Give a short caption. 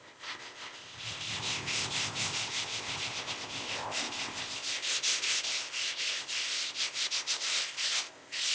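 Fine 0000 steel wool rubbed lightly back and forth over the painted wood of a chair, working in beeswax polish.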